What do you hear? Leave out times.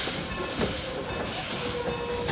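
Strasburg Rail Road steam locomotive pulling out of the station.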